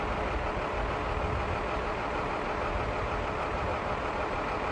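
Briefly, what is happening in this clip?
Steady mechanical running noise with a faint steady hum, and indistinct voices in the background.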